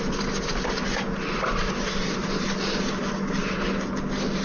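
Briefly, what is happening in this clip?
Hands rubbing and scrubbing the glass and metal came of a stained-glass ceiling light fixture, an irregular run of rubbing strokes and scrapes as grime is cleaned off the panels. A steady low hum runs underneath.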